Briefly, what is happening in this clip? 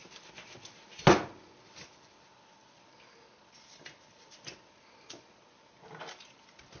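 A French billhook cutting raw chicken on a cutting board: faint slicing and scraping.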